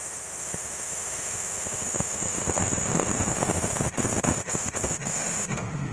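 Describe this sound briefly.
Pressure washer blasting marine growth off a sailing yacht's fouled hull: a steady high hiss of the water jet over the running machine.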